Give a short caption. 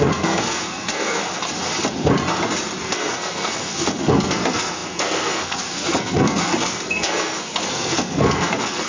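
Power press stamping sheet metal.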